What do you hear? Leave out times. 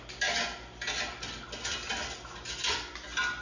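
Plastic bag of frozen chicken wings crinkling as the wings are pulled out and laid in a metal air fryer basket, with scattered hard knocks of the frozen pieces against the basket.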